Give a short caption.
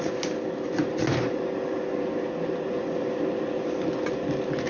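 Paper seed packets rustling and a hard plastic organizer drawer clicking and knocking as it is handled and slid back into its case.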